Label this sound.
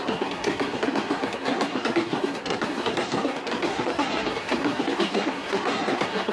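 passenger train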